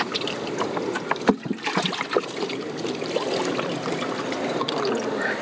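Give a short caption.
Water splashing and trickling in a bass boat's livewell as fish are handled and lifted out. Scattered clicks and knocks come from the hatch lids and latches.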